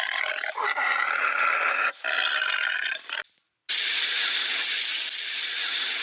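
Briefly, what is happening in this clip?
A string of different animal calls, one clip after another with short breaks between them.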